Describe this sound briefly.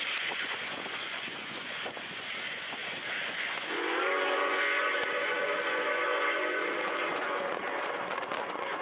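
Steam locomotive No. 489 working toward the listener with a steady rushing of exhaust and steam.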